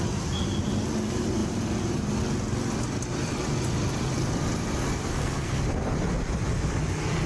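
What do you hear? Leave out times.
Riding a motorcycle through city traffic: steady engine and road noise from the bike and the traffic around it, with the engine pitch rising and falling.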